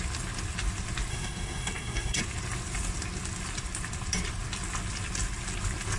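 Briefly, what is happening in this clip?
Koesisters cooking in a pan of boiling sugar syrup, a steady bubbling hiss.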